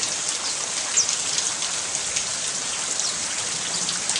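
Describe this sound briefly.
Steady rain falling, an even hiss with many short high drips and plinks of water scattered through it.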